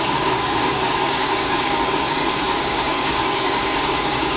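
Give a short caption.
Electric stand mixer running steadily with a motor whine as its beater works a stiff, dry flour-and-egg noodle dough in a steel bowl.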